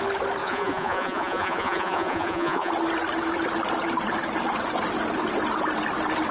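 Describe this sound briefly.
Shallow stream running over and around rocks: a steady babble of small splashes and gurgles, even throughout.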